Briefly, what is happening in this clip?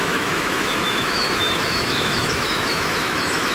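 A stream running steadily.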